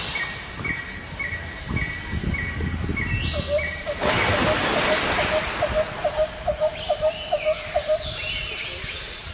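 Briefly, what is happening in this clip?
Several birds calling over one another, among them a short call repeated in quick runs and a lower chirping series, over a steady insect drone.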